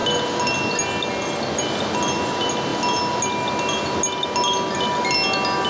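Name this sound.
wind chime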